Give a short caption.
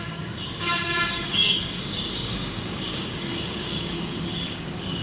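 A vehicle horn sounding on the road.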